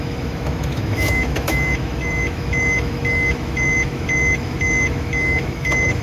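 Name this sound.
car warning buzzer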